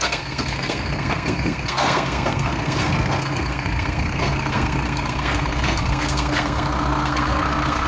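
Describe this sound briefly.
Livestock transport truck's diesel engine idling steadily, with scattered knocks and clatters.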